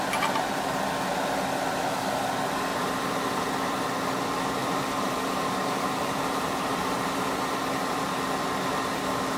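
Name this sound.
machine hum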